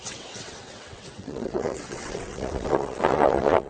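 Wind buffeting the microphone over small waves washing onto a seaweed-covered shingle shore, the noise growing louder from about halfway through.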